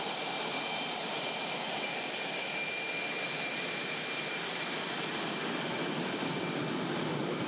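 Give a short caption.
Fighter jets, F/A-18 Hornets among them, taxiing at low power with their jet engines running loudly and steadily.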